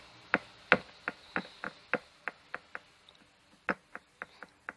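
Small plastic toy figure tapped repeatedly on a hard surface: light clicks about three a second, pausing for about a second after three seconds, then resuming.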